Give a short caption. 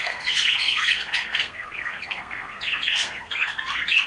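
A group of budgerigars chattering and chirping without pause, a dense run of short chirps, warbles and squawks.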